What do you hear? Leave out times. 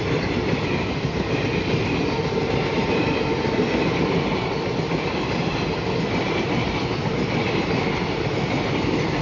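Diesel locomotive passing close by.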